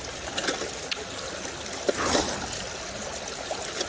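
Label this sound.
running water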